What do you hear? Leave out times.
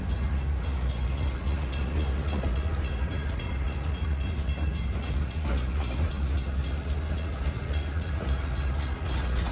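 Freight cars of a Great Lakes Central Railroad train rolling past at close range: a steady heavy rumble of wheels on rail, with a few thin, steady high-pitched tones riding over it.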